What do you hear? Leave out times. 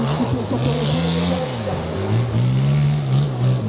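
Enduro motorcycle engine revving up and down as the throttle is worked.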